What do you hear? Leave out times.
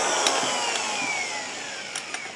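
Power drill motor winding down after the trigger is released.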